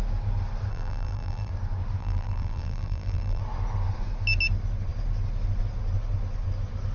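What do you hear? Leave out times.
1977 Chevy C10's engine with a lumpy cam idling low and unevenly, at about 600 rpm. The owner traced this dragged-down idle to the A/C compressor clutch loading the engine.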